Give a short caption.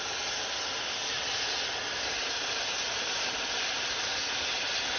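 Rescue helicopter's turbine engines running, a steady rushing noise with a high thin whine that slowly rises in pitch.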